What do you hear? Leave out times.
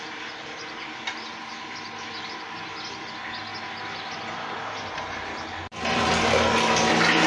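Water rushing and splashing from a just-repaired submersible pump under test, over a faint steady hum.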